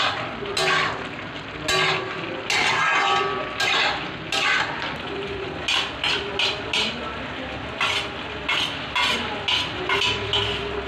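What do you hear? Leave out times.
A steel spatula and spoon scraping and clinking against a black iron pot and a steel plate while pork pieces, potato and spices fry and sizzle.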